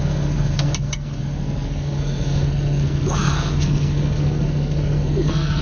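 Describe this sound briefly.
Fendt 724 tractor's six-cylinder diesel engine idling steadily, with a few sharp metal clicks as the plough hitch is worked by hand.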